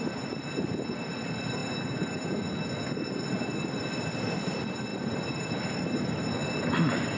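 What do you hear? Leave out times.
Wangerooge-class naval salvage tug's engines running as it moves through the lock: a dense, steady rumble that swells and eases, with faint steady high whines above it.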